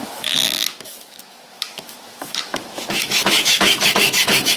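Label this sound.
sanding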